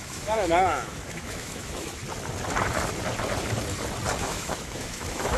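Wind buffeting the microphone over small lake waves lapping and washing against shoreline rocks, with a man's short exclamation about half a second in and another near the end.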